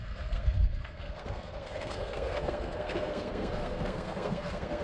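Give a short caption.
Inflatable dinghy's small outboard motor running slowly with a steady hum as it noses up to a jetty.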